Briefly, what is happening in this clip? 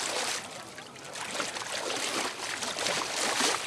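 Water splashing and sloshing as several people jump from a boat and wade through shallow water, a dense run of irregular splashes.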